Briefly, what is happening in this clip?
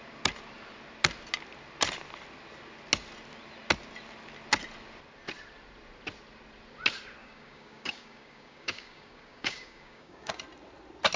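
Steady, evenly paced chopping.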